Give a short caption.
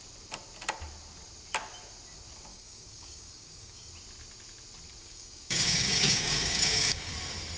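A few faint clicks.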